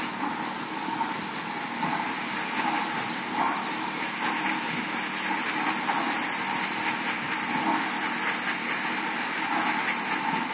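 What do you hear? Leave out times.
Paddle steamer Kingswear Castle under way: its steam engine and paddle wheels churning the water, a steady mechanical running noise with no break.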